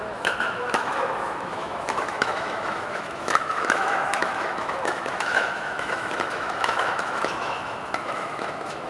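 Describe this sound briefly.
Pickleball paddles striking plastic balls: sharp pops at irregular intervals from several courts at once, inside a large air-supported dome, over a background of players' voices.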